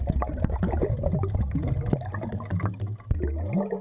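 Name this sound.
churning water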